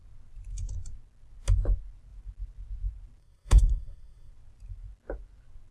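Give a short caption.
Irregular keystrokes on a computer keyboard: about ten sharp clicks spread unevenly, some in quick pairs, with dull low thuds beneath them.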